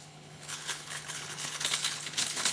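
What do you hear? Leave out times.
Aluminium foil crinkling and crackling as hands squeeze and shape a crumpled foil figure.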